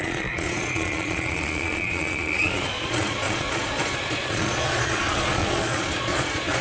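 Electric hand mixer running at a turned-up speed, its beaters churning thick muffin batter in a glass bowl; the motor whine steps up in pitch about two and a half seconds in.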